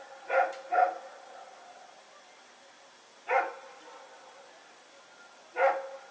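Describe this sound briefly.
A dog barking.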